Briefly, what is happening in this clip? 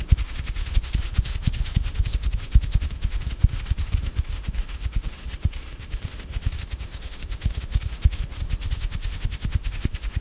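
ASMR hand sounds: hands rubbing together and fluttering close around a foam-covered microphone. A dense, deep, close-up rustle of skin on skin, rising and falling in waves.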